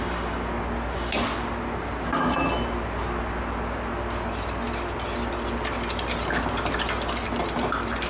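Two sharp clinks on the ceramic bowl, the second ringing briefly. From about halfway through, a wire whisk beats raw eggs in the bowl: a fast, steady run of light clicks and scrapes against the china.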